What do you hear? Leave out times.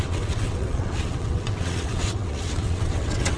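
Paper rag rubbing against a Sea-Doo hull as it wipes excess Sikaflex sealant from around the bilge drain plug, in irregular scratchy strokes over a steady low hum.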